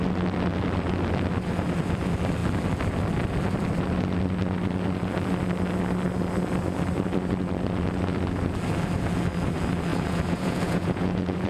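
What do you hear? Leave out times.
DJI Phantom 1 quadcopter's motors and propellers humming steadily as heard from the camera mounted on the drone, with wind buffeting the microphone.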